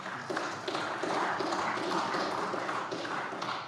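Applause from members of a parliament chamber: a steady, dense patter of many hands clapping that begins to die down near the end.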